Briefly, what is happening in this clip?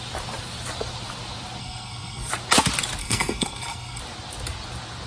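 A Fiskars splitting axe strikes a box elder piece standing on a chopping block and splits it with one sharp crack.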